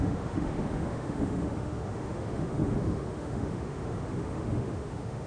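Distant, uneven low rumble of a taxiing Boeing 777-300ER's GE90 turbofans at low power, with wind on the microphone.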